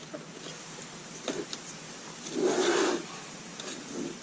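Handling noise from a partly assembled box housing being turned and repositioned on a cutting mat: a light knock about one and a half seconds in, a longer rubbing sound near the middle, and a small click near the end.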